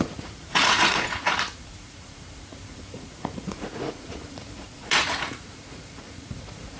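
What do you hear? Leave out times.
Stiff fabric panels of a backpack being handled and clipped together, rustling and crinkling in several short bursts, with small clicks in between.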